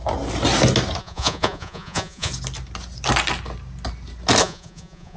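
A clear sliding paper trimmer cutting laminated vellum: the cutting head is run along its rail with a short rasp about half a second in, then the laminated sheets are handled and set on the trimmer's plastic base with a few separate clicks and rustles.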